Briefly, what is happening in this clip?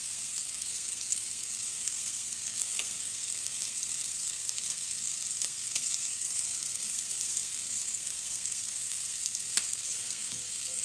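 Food frying in a pan: a steady sizzle with occasional small clicks.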